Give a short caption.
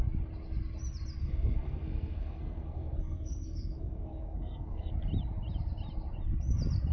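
Wind rumbling on the microphone.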